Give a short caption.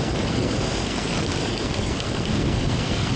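Thunderstorm: steady rain falling with rolls of thunder rumbling through it several times.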